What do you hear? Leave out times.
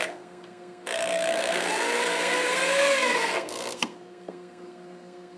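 Power drill boring small holes into the wooden edge of a harp soundbox: a short burst.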